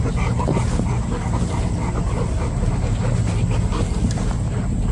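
Large mastiff-type dogs panting steadily with their mouths open, with one brief knock about a second in.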